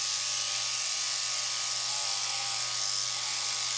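Electric sheep-shearing handpiece, driven by an overhead shearing machine through a jointed down-tube, running with a steady buzz as it shears wool from a sheep's leg.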